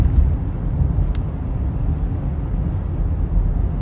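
Steady low rumble of a car heard from inside the cabin, engine and road noise, with a faint click about a second in.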